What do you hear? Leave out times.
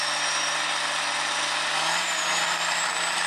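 John Deere farm tractor's diesel engine running hard at full power while pulling the weight-transfer sled.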